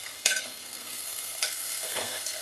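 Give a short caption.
Sliced onions and potato pieces sizzling in hot oil in a steel pot, a steady frying hiss as the onions brown and the potatoes half-cook.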